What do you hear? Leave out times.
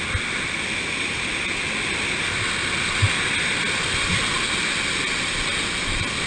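Whitewater of a waterfall and rapids rushing steadily around a solo canoe, with scattered low thumps.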